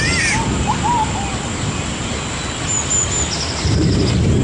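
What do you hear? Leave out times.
Outdoor ambience of several birds calling: short chirps, wavering whistles and a quick rising series of notes, scattered through, over a steady thin high-pitched tone.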